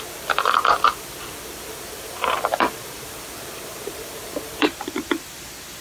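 Bites and crunching of a block of freeze-dried mint chocolate chip ice cream: three short bursts of crisp crackly clicks, about two seconds apart.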